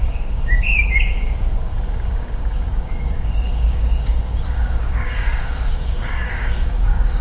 9:00 dog, frog, crows and other birds